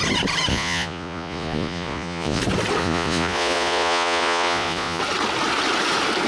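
Wind buffeting the microphone over the wash of the sea, with gusty low thumps; the noise changes abruptly several times.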